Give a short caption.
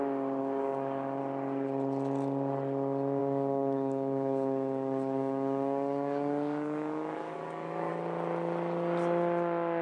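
Single-engine aerobatic monoplane's piston engine and propeller droning as it flies an aerobatic sequence, the pitch rising and falling with its manoeuvres.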